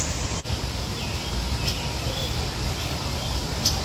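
Outdoor ambience: a steady low rumble with faint bird chirps now and then, cutting out for an instant about half a second in.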